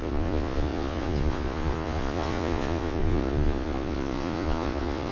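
Wind buffeting the microphone, a steady low rumble, over small waves washing against the rocks of the shoreline.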